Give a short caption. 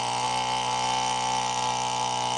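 Two-stroke chainsaw with a long bar ripping lengthwise through a large trembesi log, running steadily under load.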